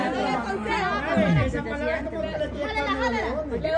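Overlapping chatter of a group of people talking at once, several voices over one another.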